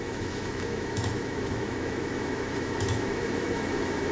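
TerraMaster F2-NAS2's cooling fan running steadily at its maximum speed setting: a low hum with a faint whine, a bothersome noise. A couple of faint clicks are heard about a second in and about three seconds in.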